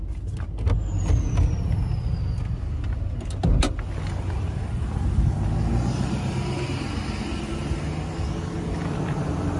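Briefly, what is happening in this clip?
2006 Chevy Avalanche's V8 idling steadily after a cold start.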